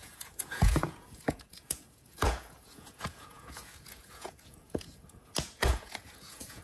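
Hatchet chopping into a long piece of firewood to split it: sharp wooden blows a second or more apart, the heaviest about half a second in, near the middle, and a close pair late on.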